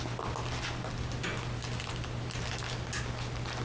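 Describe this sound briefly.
Craft supplies and plastic pockets being handled by hand.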